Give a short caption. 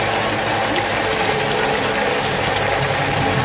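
Soy sauce and vinegar adobo sauce simmering in a wok with string beans and ground meat, a steady even hiss.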